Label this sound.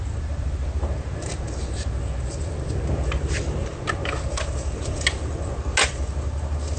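leg brace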